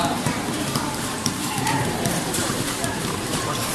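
Silat fighters' feet stepping and shuffling on a foam mat under faint background voices in a hall, with a single sharp thud near the end as one fighter is swept to the floor.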